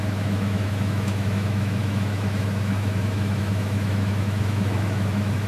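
Steady hiss and low hum of a gas-fired infrared grill and its extraction fan running, with no distinct sizzling.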